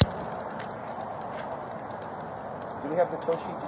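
A loud burst of noise cuts off about a quarter second in. Then a body-worn camera microphone picks up a low steady hiss with faint high ticks, and a faint voice about three seconds in.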